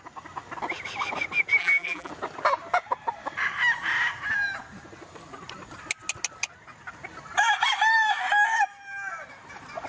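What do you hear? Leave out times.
Gamefowl chickens calling and clucking again and again.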